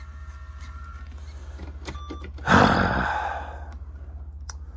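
A few light clicks, then about three seconds in a loud rustle lasting about a second as a cleaning cloth is handled, over a steady low hum.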